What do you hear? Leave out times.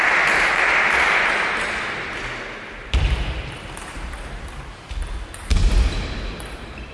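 Table tennis rallies: a celluloid ball clicking sharply off bats and the table, again and again.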